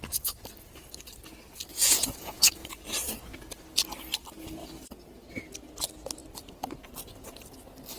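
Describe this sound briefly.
Close-miked eating: chewing and lip smacks with many small clicks as grilled fish is pulled apart by hand and eaten.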